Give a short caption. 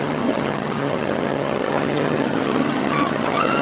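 Wind and water noise with a steady low motor hum.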